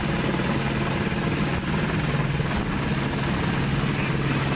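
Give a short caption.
Helicopter flying low overhead, its rotor and turbine engine running loud and steady.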